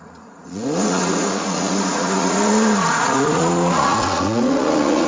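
A car driving past at speed, its engine revving hard. The pitch climbs about half a second in and holds high, falls as the car passes about two and a half seconds in, then rises twice more as it pulls away.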